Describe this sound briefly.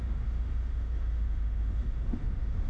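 Car driving along a tarred road: steady low rumble of engine and tyres.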